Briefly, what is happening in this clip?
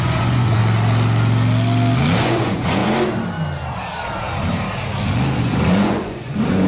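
Monster truck engine running at a steady, loud note.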